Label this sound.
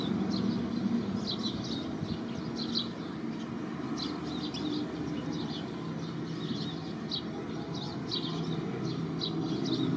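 bird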